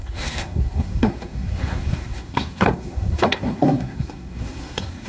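Wooden straight-edge jig being handled and set down across a window sill: a series of separate light wooden knocks and scrapes.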